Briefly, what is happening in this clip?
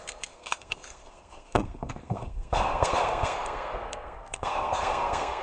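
Close, loud gunfire from a semi-automatic pistol, fired in quick strings of several shots with short pauses between strings, each string trailed by a ringing echo.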